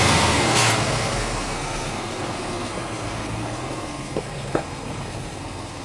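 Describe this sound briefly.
Subaru Impreza WRX STi's turbocharged flat-four boxer engine idling.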